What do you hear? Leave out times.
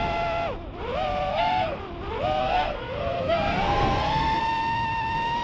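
Motors and propellers of a 5-inch Chameleon FPV freestyle quadcopter, heard from its onboard camera.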